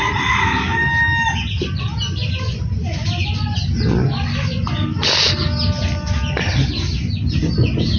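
A rooster crowing once, a pitched call of about a second and a half near the start, with more chicken calls later on. A short, loud noise cuts in a little past halfway.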